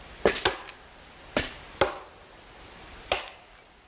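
Axe chopping into wood: a string of about five sharp chops, the three loudest spaced over a second apart.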